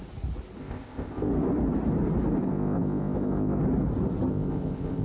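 Thunder: a low rumble, then a sudden loud roll about a second in that goes on for about four seconds before easing.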